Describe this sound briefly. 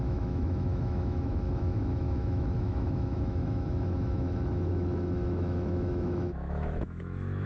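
Yamaha YZF-R125 single-cylinder engine held at high revs in top gear near its top speed: a loud, steady drone whose pitch barely changes.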